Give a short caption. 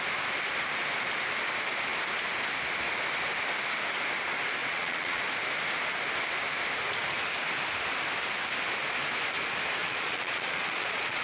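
Heavy rain falling steadily: an even, unbroken hiss of a downpour with no letup.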